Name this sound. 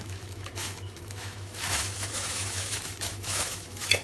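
sink tap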